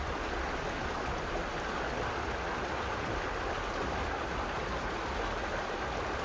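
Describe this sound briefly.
Water running steadily down a seeping rock face, a constant even splashing noise.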